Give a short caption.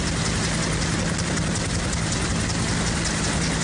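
Bell UH-1 Huey helicopter in steady cruising flight, heard from on board: its turbine engine and two-blade main rotor make a loud, steady drone with a strong low hum.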